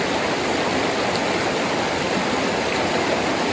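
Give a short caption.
A stream of running water, a steady unbroken flowing noise that starts abruptly.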